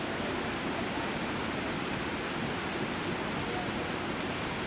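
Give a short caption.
Steady, even hiss of background noise.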